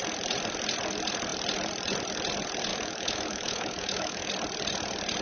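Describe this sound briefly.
Bicycle freehub ratchet clicking steadily, as a wheel coasts.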